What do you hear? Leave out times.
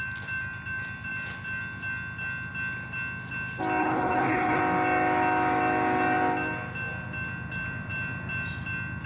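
Grade-crossing warning bell ringing steadily while an approaching BNSF diesel freight locomotive sounds its multi-chime air horn in the crossing pattern: long, long, short, long.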